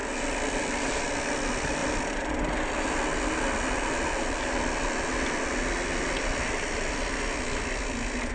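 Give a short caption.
Ride noise from a mountain bike: wind on the microphone and the rolling of the tyres.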